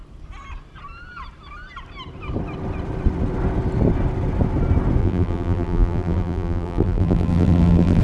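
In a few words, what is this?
outboard motor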